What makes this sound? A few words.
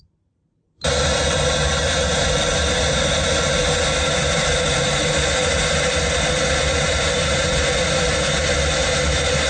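pink noise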